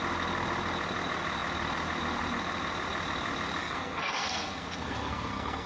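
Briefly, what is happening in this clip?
Mercedes-Benz Actros road-rail truck running on the track.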